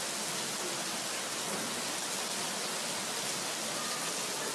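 Heavy rain falling steadily on a street, a continuous even hiss.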